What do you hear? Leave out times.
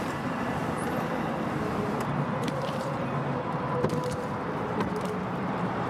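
Steady engine running: a low, even hum under a dense rushing noise, unchanged throughout.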